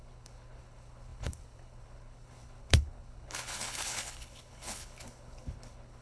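A sharp knock on the tabletop, then about a second of crinkling from a foil trading-card pack wrapper, with a few lighter clicks as cards are handled.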